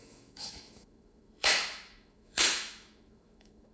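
Two sharp hand claps about a second apart, each with a short echo: hands clapped together to swat fruit flies in midair.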